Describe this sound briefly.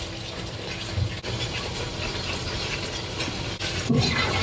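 A spatula stirring and scraping thick beef curry in a nonstick pot, in short swishes with several sharp clicks of the utensil against the pot.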